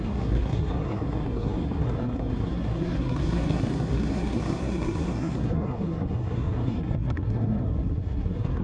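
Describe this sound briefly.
Beta 500 RR single-cylinder four-stroke dirt bike engine running under the rider.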